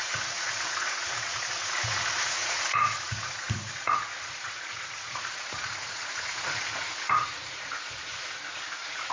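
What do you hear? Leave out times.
Pieces of tongkol fish deep-frying in hot oil in a wok: a steady sizzle, broken by about ten sharp, loud pops scattered through.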